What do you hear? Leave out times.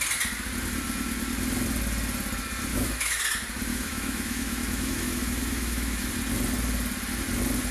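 1999 Yamaha R6's 600 cc inline-four turned over on its electric starter, with a steady whine, on its first start after a rebuild. After a brief pause it cranks again and catches unevenly.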